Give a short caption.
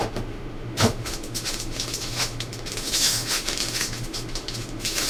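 Hands handling a trading-card box and tearing open a foil card pack: sharp taps and knocks as the box is handled.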